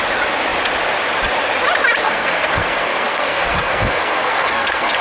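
Steady hissing cabin noise of a Boeing 747-400 in flight, with a few light clinks and knocks of galley items being handled, the loudest cluster about two seconds in.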